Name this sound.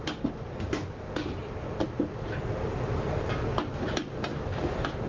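wok and ladle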